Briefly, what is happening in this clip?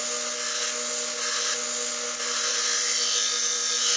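Belt grinder grinding the narrow bevels of a damascus steel blade: a steady hiss of the abrasive belt on steel, with a faint motor hum underneath.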